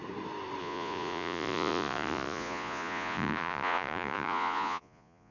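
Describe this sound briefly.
A BMW R1100RT's boxer-twin engine and its tyres hissing on a wet road as the motorcycle rides past.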